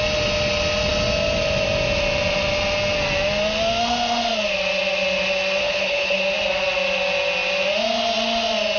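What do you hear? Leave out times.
FPV racing quadcopter's four brushless motors (DYS 2207 2300KV) spinning 5-inch tri-blade props.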